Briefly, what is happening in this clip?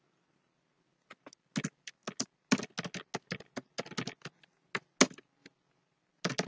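Typing on a computer keyboard.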